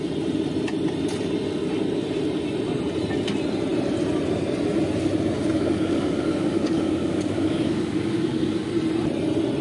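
A steady mechanical drone, loud and even, with a few faint ticks on top.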